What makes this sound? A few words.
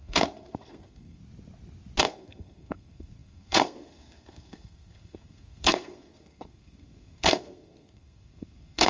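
rifle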